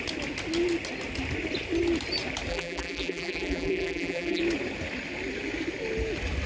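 Fancy pigeons cooing: a string of short, low coos repeating one after another.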